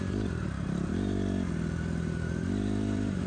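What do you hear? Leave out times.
2006 Honda CRF250R's single-cylinder four-stroke engine running under riding load, its pitch climbing and falling again and again with the throttle.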